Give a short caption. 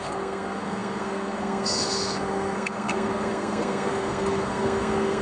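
A steady low mechanical hum.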